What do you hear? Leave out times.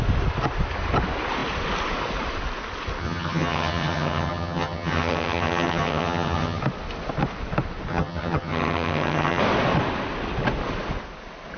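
Sea waves washing in, swelling and easing, with wind buffeting the microphone as a low rumble. Many scattered sharp clicks and knocks sound over it.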